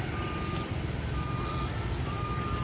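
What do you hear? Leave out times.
Caterpillar 320-series hydraulic excavators running their diesel engines at work, with a steady low rumble and an occasional clank.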